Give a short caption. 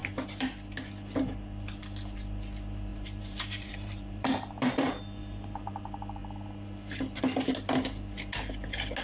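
Scattered light clinks and taps of metal kitchenware: spoons knocking against steel as powdered spices are measured into a stainless-steel bowl. A steady low hum runs underneath.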